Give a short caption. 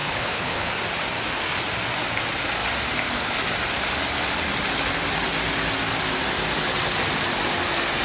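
Ornamental fountain jets spraying over rocks and splashing into a basin.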